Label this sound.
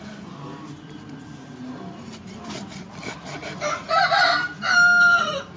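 rooster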